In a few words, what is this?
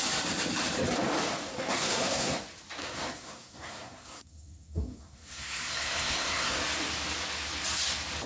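concrete mix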